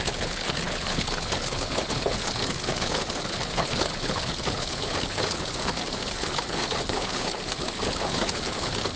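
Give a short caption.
Steady rain with many individual drops pattering close by, a dense even hiss that stays level throughout.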